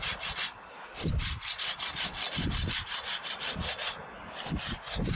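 Hand saw cutting through a branch of a small-leaved hải châu tree in quick, rasping strokes, in runs broken by short pauses about a second in and again near the end. The cut is part of trimming back the crown of the freshly dug tree.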